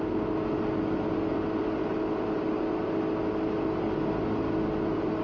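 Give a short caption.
2017 Jeep Renegade Trailhawk driving steadily along a dirt road: a constant engine hum with tyre and road noise.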